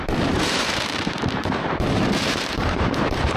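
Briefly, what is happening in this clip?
Consumer fireworks going off: a dense, unbroken mix of bangs, pops and crackling.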